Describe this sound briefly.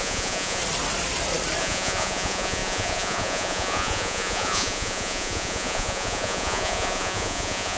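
Heavy rain pouring steadily as a dense hiss, with people's voices chattering under it.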